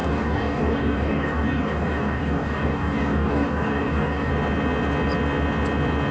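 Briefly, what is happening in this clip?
Cabin noise of an Airbus A320-214 climbing after take-off, heard from a window seat beside the engine: its CFM56-5B turbofans running steadily, a constant drone with several held whining tones over a deep rumble.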